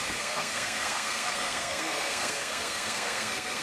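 LNER B12 steam locomotive standing with steam hissing loudly and steadily.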